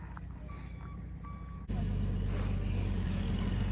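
Truck engine idling with a steady low hum, which turns abruptly louder about two seconds in.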